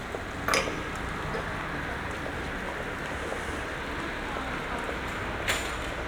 Berlin: Vermessungspunkt Friedelstraße / Maybachufer - Klangvermessung Kreuzkölln ::: 06.10.2012 ::: 02:16